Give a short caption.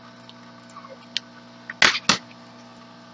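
Small sharp clicks and taps of an iPhone 6 Plus logic board being handled and fitted into a test housing.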